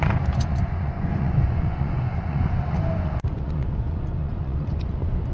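Road noise inside a vehicle's cab at highway speed: a steady low rumble of tyres and engine on a bumpy interstate, broken by a brief dropout about three and a half seconds in.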